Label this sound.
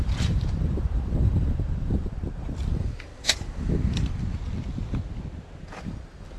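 wind noise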